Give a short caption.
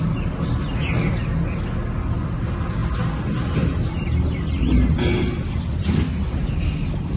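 Outdoor ambience: a steady background hum with faint bird chirps.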